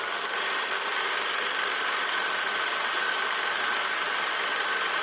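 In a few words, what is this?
machine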